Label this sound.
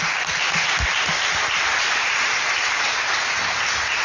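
applause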